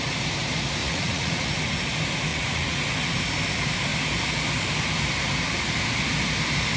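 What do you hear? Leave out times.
Airbus A319ceo's twin jet engines running at taxi power as the airliner rolls toward the gate, a steady rumble with a thin high whine, slowly growing louder as it comes closer.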